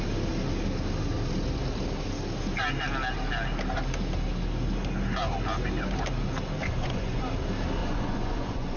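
Car driving, with steady engine and road rumble heard from inside the cabin. Short bursts of voices come through about two and a half and five seconds in.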